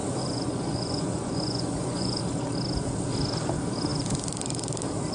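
An insect calling in short, evenly spaced trilled chirps, a little under two a second, over steady low background noise. About four and a half seconds in, a brief louder high buzz joins it.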